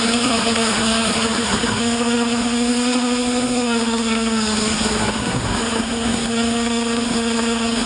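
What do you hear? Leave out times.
Motor and propellers of a radio-controlled FPV aircraft running steadily as a loud, constant buzzing whine.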